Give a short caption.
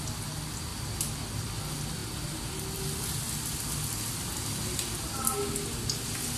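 Breaded aloo chicken cutlets sizzling as they shallow-fry in hot oil, with scattered crackles.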